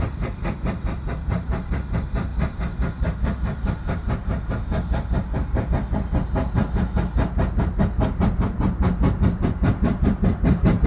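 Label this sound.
steam locomotive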